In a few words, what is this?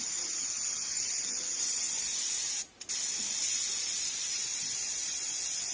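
electric arc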